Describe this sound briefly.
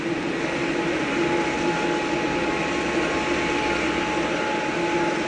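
Airliner jet engines running steadily, a continuous hiss with a held low whine.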